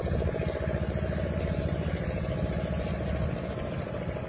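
A small boat's motor, most likely an outboard, running steadily at an even speed with a fast regular pulse.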